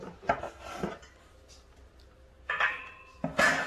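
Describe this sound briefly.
Metal cart frame and wooden shelf board being handled during assembly.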